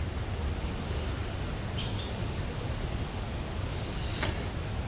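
Insects trilling in a steady, unbroken, high-pitched chorus, with a couple of faint soft clicks.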